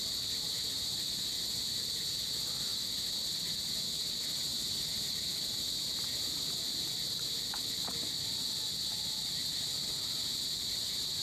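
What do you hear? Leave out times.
Chorus of crickets and other insects: a steady high-pitched shrill that never pauses, over faint low background noise.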